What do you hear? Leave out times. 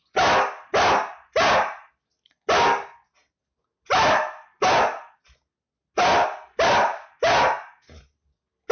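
Samoyed barking: about eleven loud, sharp barks in quick groups of two or three.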